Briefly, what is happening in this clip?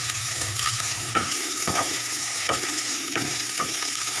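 Sliced shallots, garlic and red pepper sizzling in a nonstick wok, stirred with a wooden spoon that clicks and scrapes against the pan.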